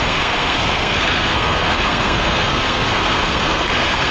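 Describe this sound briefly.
Tsunami floodwater rushing and churning through streets, carrying cars and boats: a steady roar that grows slowly louder.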